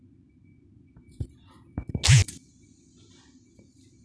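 African grey parrot preening: a few faint clicks, then one short, loud burst of noise a little over two seconds in.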